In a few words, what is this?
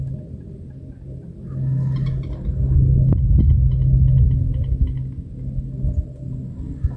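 censor bleep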